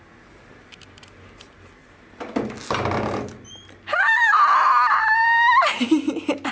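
A hotel room door opening with a short rustle, then women shrieking with excitement in high, held squeals for about two seconds, breaking into laughter near the end.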